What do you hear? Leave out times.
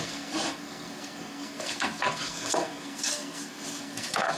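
Stainless steel trays clanking and a wooden board knocking as they are shifted and set in place under a plastic cheese mould.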